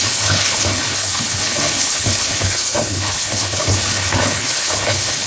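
Diced potato and quince with onion sizzling in oil in a nonstick wok while being stirred with a wooden spatula: a steady sizzle with scattered scrapes and taps of the spatula against the pan.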